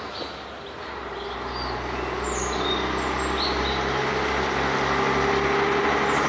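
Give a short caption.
Vintage Scania-Vabis trucks' diesel engines driving past.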